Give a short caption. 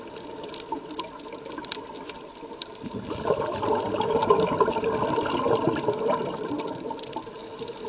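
Scuba diver breathing through a regulator underwater.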